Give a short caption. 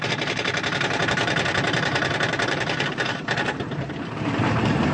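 Mine-train roller coaster cresting its chain lift hill.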